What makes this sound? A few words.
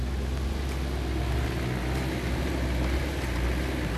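SUV engine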